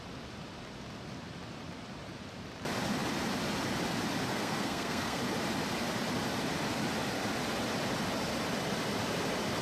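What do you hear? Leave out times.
Waterfall.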